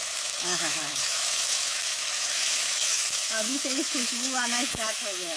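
Onions and a freshly ground masala paste sizzling hard in hot mustard oil as a tadka, stirred now and then. There is a sharp knock about four and a half seconds in.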